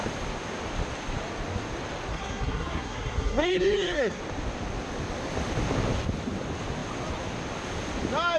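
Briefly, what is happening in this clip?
Whitewater rapids rushing around an inflatable raft, with wind on the microphone.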